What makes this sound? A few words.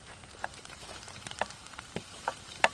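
frying pan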